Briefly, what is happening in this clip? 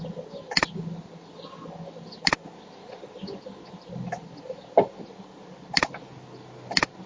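Computer mouse button clicking: about six short, sharp clicks at uneven intervals, with faint room noise between them.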